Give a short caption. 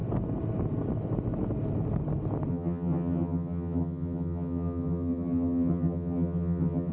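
Yamaha XMAX scooter's engine running at road speed.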